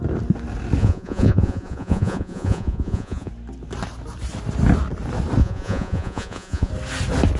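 Hands working at leather car-seat trim to tuck wiring under it: irregular rustles, creaks and knocks, the loudest a thump about a second in.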